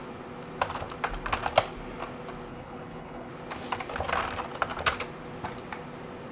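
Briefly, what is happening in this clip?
Typing on a computer keyboard in several short bursts of key clicks with pauses between them, over a faint steady hum.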